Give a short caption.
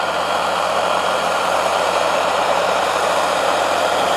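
Fendt 936 Vario tractor's six-cylinder diesel engine running steadily under load while it pulls an eight-furrow reversible plough through the soil.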